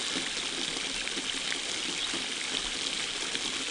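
Small pond fountain splashing steadily into the water.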